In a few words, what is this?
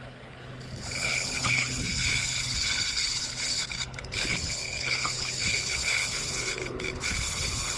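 fishing reel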